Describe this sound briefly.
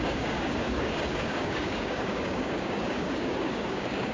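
Freight train of boxcars and tank cars rolling past close by: a loud, steady rumble of steel wheels on the rails with clacking as the wheels pass over the track.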